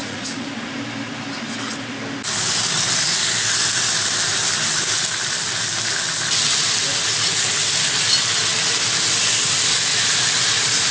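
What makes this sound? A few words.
frying meat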